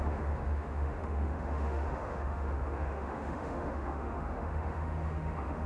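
Wind buffeting the microphone, a steady low rumble over the wash of small waves on open water.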